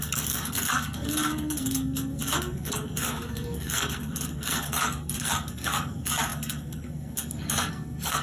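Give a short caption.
Plastic Rubik's cube being turned rapidly by hand, an irregular stream of clicks and clacks as its layers snap round, over a steady low hum.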